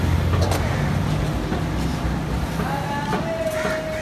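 Street traffic rumbling past the stall, with a long steady tone setting in a little after three seconds.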